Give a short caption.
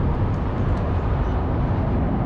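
Heavy road traffic passing close by: diesel semi-trucks hauling shipping containers, with engine noise and tyre rumble.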